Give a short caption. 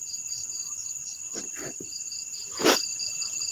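Crickets and other night insects chirring steadily, one of them in a fast, even pulse. A few short knocks cut through.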